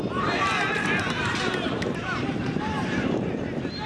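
Players' raised voices calling and shouting across a football pitch, over a steady rumble of wind on the microphone.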